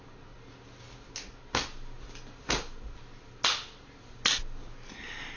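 About five sharp snaps, spaced unevenly over roughly three seconds, over a low steady hum.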